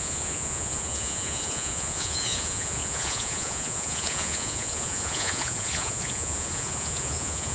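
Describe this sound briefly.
Insects droning steadily in a high, unbroken buzz, with scattered short chirps and a few sharp clicks.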